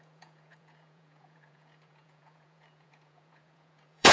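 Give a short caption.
Seven shots from a Colt 1911 .45 ACP pistol, fired at an uneven pace with a long pause before the last one.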